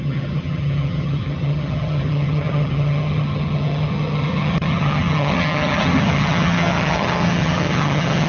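A pack of dirt-track sedan race cars running together, their engines rising in pitch and getting louder about halfway through as the field accelerates.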